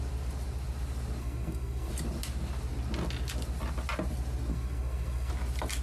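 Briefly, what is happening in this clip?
Scattered clicks and knocks of a plastic pistol crossbow being handled and fitted together, over a steady low hum.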